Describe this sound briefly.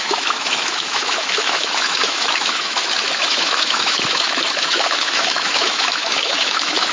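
Heavy rain with storm water pouring from a downpipe and running across a flooded lawn.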